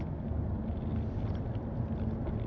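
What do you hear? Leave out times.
Car engine and tyre noise heard from inside the cabin while driving, a steady low rumble with a hum, and a few light clicks scattered through it.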